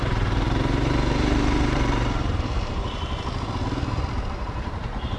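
Royal Enfield Himalayan BS6's single-cylinder engine running at low speed in slow, crawling traffic, a steady low rumble.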